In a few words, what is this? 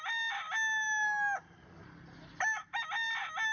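rooster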